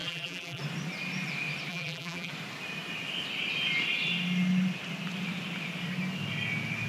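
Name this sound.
songbird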